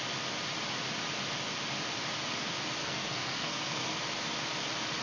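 Steady, even rushing of air from a computer's cooling fan running hard, with a faint hum, while Blender is busy generating previews.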